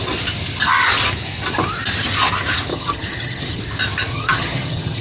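Metal spatula stirring and scraping spice-coated chicken pieces around a wok, in irregular strokes, while the meat sizzles as it is fried in the masala.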